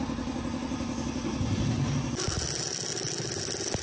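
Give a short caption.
An engine running with a steady rumble.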